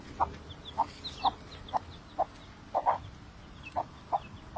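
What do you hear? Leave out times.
Domestic chicks peeping.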